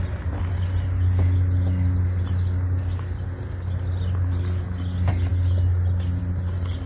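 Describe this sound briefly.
Sponge scrubbing over the wet, soapy paintwork of a car body panel, over a steady low hum.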